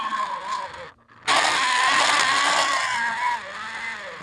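Vehicle engine sound running with a wavering pitch, played for a toy truck being pushed along. It breaks off briefly about a second in, starts again, and cuts off suddenly shortly before the end.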